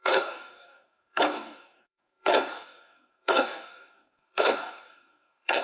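Clock ticking loudly, about once a second: a row of sharp, evenly spaced ticks, each with a short fading tail.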